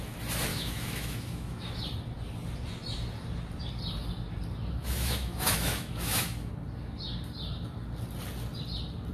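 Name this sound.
bird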